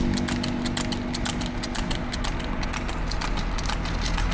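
Hooves of a water buffalo bull clip-clopping on asphalt at a steady walk, about three to four sharp clicks a second, as it pulls a wooden cart. A low rumble lies under the clicks.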